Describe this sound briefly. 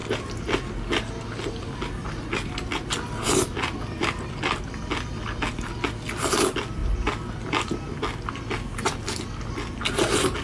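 Close-miked eating: spicy instant noodles and kimchi being chewed, with many short crunches and clicks of the mouth and several louder slurps of noodles.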